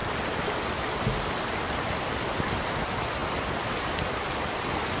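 Ribeye steak sizzling on a cast-iron grill grate over a wood fire: a steady, even hiss, with a few small pops from the fire.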